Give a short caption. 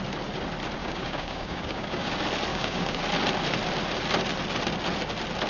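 Steady rain pattering down during a thunderstorm.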